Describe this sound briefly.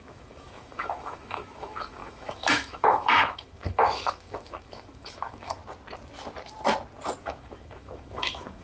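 Close-miked mouth sounds of people eating curry and rice by hand: chewing, biting and wet lip smacks, heard as scattered short smacks and clicks.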